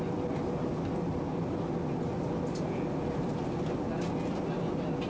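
Steady cabin noise inside an Airbus A380 in flight: a constant rumble of airflow and the Rolls-Royce Trent 900 engines with a faint steady hum, and a few faint ticks in the second half.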